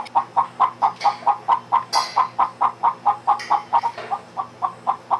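Domestic hen clucking in a fast, unbroken run of short clucks, about five a second, which stop shortly before the end.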